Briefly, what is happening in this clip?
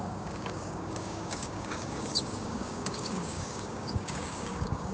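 Steady outdoor wind rumble on the microphone, with faint voices in the distance and a couple of light clicks.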